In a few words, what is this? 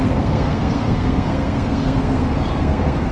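birds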